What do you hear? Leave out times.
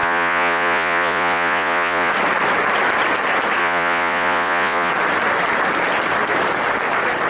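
Concert audience applauding.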